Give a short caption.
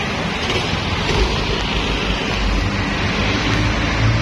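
Motorcycle engine running under way, with rushing wind over the microphone.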